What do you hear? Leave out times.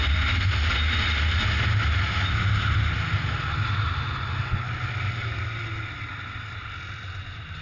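Arctic Cat snowmobile engine running at speed, with wind rushing over the microphone.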